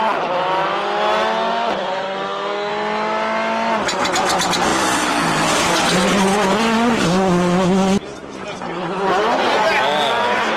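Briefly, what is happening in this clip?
Rally cars, among them a Ford Fiesta and a Škoda Fabia, passing one after another, engines revving hard and dropping through gear changes. The sound jumps abruptly from one pass to the next several times.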